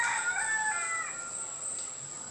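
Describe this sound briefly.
Steady high-pitched insect whine.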